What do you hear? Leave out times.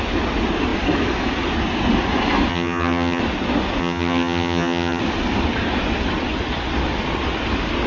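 Steady rushing noise of a waterfall, unbroken and even.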